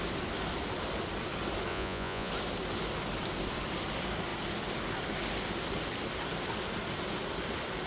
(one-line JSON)
{"title": "Vodopády v zahradě Kinských, Praha, Czechia - Vodárna Kinských", "date": "2022-02-04 17:09:00", "description": "Zvuk oknem vodárenské stavby, která je součástí petřínských pramenů.", "latitude": "50.08", "longitude": "14.40", "altitude": "249", "timezone": "Europe/Prague"}